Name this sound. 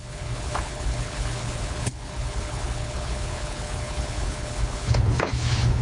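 necklace clasp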